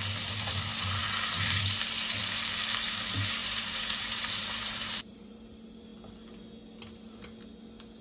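Fillets frying in hot oil in a stainless-steel pan, sizzling steadily as a spatula moves the pieces, with a few low knocks. The sizzle cuts off suddenly about four and a half seconds in, leaving quiet room tone with a few faint ticks.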